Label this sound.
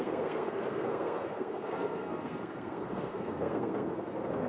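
model airplane engine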